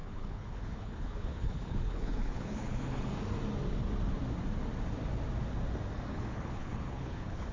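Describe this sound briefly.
Road traffic noise.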